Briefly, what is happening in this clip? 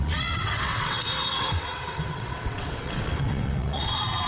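Echoing gymnasium din during a volleyball match.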